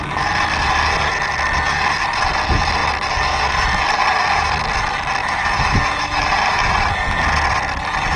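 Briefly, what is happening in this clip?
Electric RC helicopter (Mikado Logo 800 Xtreme) spooling down after landing.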